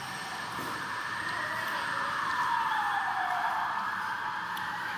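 Steady rushing noise of passing road traffic, growing louder to a peak about three seconds in.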